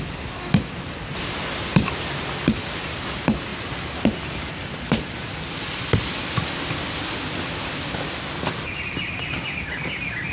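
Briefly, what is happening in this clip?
Wood being chopped.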